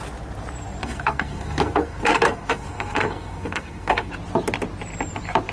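Irregular clicks, knocks and scrapes of parts being handled and fitted by hand in a car's engine bay during reassembly, over a low steady hum.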